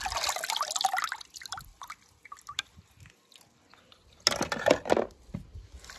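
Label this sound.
water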